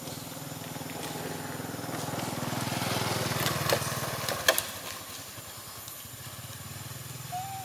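Motorcycle engine passing close by, growing louder for the first half and then fading away, with a couple of sharp clicks as it goes past.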